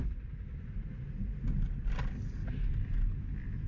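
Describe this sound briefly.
Steady low rumble of a car's engine and tyres, heard from inside the cabin while driving slowly.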